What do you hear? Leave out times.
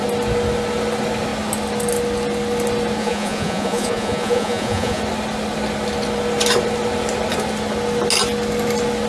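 Scattered light clicks and knocks of metal parts and tools being handled while a KitchenAid stand mixer is put back together.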